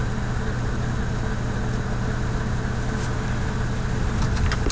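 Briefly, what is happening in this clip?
Steady low mechanical hum, like a fan or motor running.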